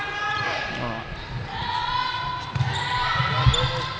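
Netball in play in a large hall: low thuds of the ball and players' feet on the court, mostly in the second half, under faint voices of players and spectators.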